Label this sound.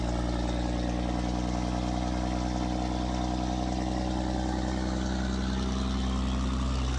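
boat engine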